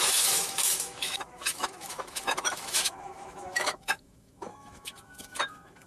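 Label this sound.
dishes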